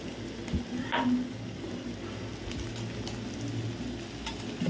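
Chopped onions and chicken liver sizzling in a stainless steel pan while being stirred with a spoon, with one sharp tap of the spoon on the pan about a second in.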